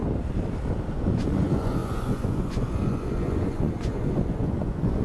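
Motorcycle being ridden along a road: wind rushing over the microphone, with the engine and tyre noise running steadily underneath.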